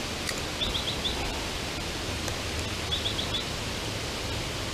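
A bird calling a quick run of three or four high notes, repeated about every two seconds, over faint outdoor ambience. One sharp click about half a second in.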